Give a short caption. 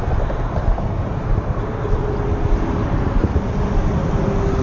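Steady low outdoor rumble on the microphone.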